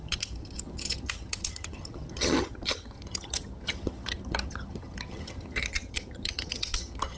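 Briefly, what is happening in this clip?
Close-miked eating of soy-marinated raw crab: biting and crunching through shell, chewing and sucking out the meat and roe.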